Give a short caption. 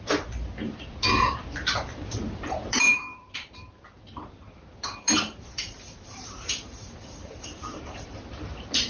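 Metal spoon and chopsticks clinking against ceramic bowls while eating.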